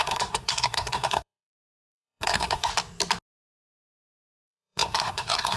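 Computer keyboard typing in three short runs of quick keystrokes: one at the start lasting under two seconds, one about two and a half seconds in, and one near the end, with dead silence between them.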